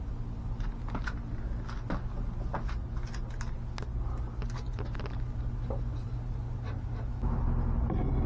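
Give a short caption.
Knocks and taps on wooden workpieces.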